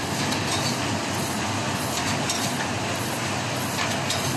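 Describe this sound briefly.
FHS-1050 hot and cold laminating machine running: a steady, even mechanical noise.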